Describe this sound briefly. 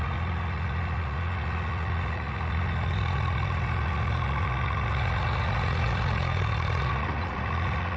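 Swaraj 744 FE tractor's three-cylinder diesel engine running steadily as the tractor works through wet paddy mud.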